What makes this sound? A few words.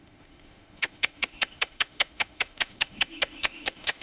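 clicks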